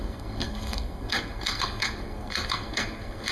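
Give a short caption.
Airsoft gunfire.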